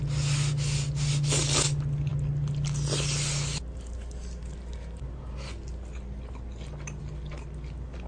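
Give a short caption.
Close-miked eating of spaghetti in tomato sauce: noodles slurped in, with wet chewing and short sharp clicks.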